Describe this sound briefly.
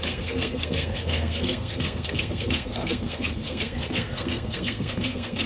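Small hand plane cutting a chamfer along the edge of a wooden frame piece held in a vise, in quick, repeated short strokes.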